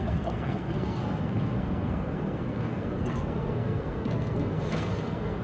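Water pouring from a steel thermos flask into a drinking glass, a steady filling stream, with a brief knock about four and a half seconds in.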